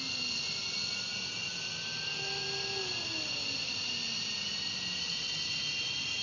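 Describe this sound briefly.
F-15 Eagle jet engines at start-up: a loud, steady high-pitched whine.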